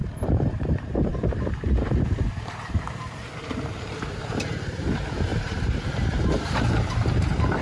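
Wind buffeting the microphone over an off-road truck driving down a steep trail, with irregular low thumps. It eases about two and a half seconds in and builds again toward the end.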